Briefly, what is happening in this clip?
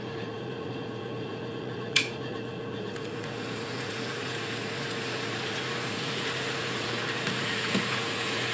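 N scale model train running on the track: a small electric motor whirring with wheels rolling on the rails, growing louder as the train comes near and passes.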